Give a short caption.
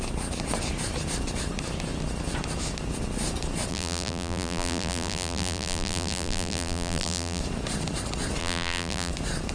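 Mechanical pencil graphite scratching and rubbing across paper in many quick, short shading strokes, with a few louder strokes now and then.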